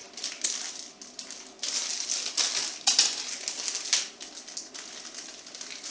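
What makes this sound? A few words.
plastic packet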